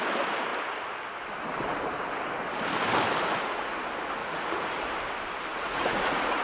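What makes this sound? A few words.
waves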